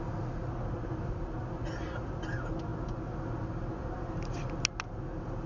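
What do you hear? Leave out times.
Steady road and engine noise of a 2013 Honda Civic under way, heard from inside the cabin: a low rumble with a faint steady hum.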